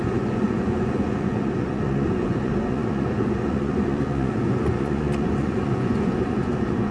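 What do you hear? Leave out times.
Steady engine and road noise of a car driving slowly through town, heard from inside the cabin.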